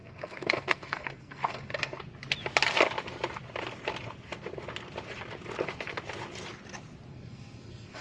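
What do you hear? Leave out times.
Foil freeze-dried meal pouch crinkling as it is handled, in irregular bursts of crackly rustles and clicks.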